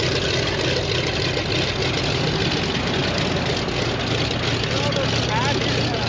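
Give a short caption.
Twin radial piston engines of a Douglas C-47 transport idling close by, a steady low drone whose pitch shifts slightly a few times.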